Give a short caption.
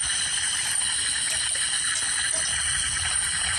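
Steady night chorus of frogs calling. A few sudden splashes in the shallow water as a long fishing spear is worked in it.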